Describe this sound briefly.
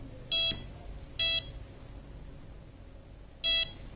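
A PC motherboard's speaker sounds a POST beep code.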